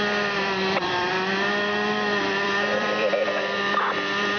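Two-stroke gas-powered roof ventilation saw running at high, steady revs as it cuts into an asphalt-shingle roof.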